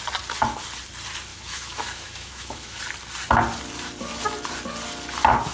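Gloved hands mixing and squishing mashed sweet potato with raw eggs in a glass bowl, with a few sharp slaps, the loudest about three and a half seconds in and near the end.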